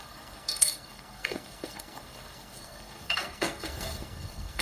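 A metal spoon tapping and clinking a few times against a stainless steel kadhai while turmeric powder is added, over a faint sizzle of the oil.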